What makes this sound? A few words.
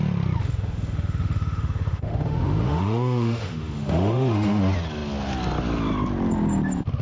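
motorcycle engine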